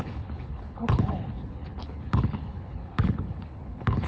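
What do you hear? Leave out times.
A basketball bouncing on an asphalt court.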